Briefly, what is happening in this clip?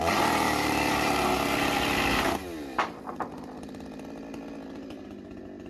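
Chainsaw cutting the ends of wooden roof boards.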